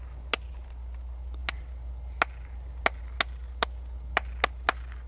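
Sharp, short clicks made with a boy's hands, coming at uneven intervals about twice a second.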